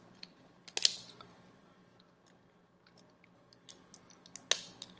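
Small clicks and taps of a partly disassembled Samsung Galaxy S4's plastic and metal parts being handled, with sharper clicks about a second in and near the end and faint ticks between.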